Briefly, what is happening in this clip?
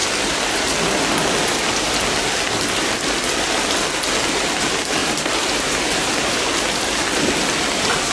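Steady rain falling on hard surfaces, an even hiss with now and then a louder drop.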